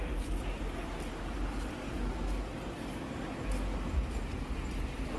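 Outdoor car-show ambience: a steady low rumble of vehicle and crowd noise, with a few faint clicks.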